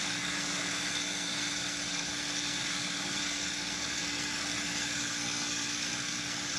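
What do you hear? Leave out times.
P-51D Mustang's Packard Merlin V-12 engine and propeller droning steadily in cruise flight, heard from inside the cockpit with a constant rush of wind over the canopy.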